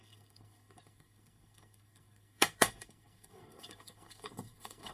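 Hands rustling and handling plastic toy packaging while freeing an action figure from its ties, with two sharp clicks close together about two and a half seconds in, over a steady low hum.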